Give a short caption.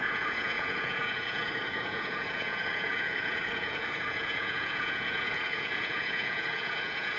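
HO scale model train running along its track, heard from a camera riding on it.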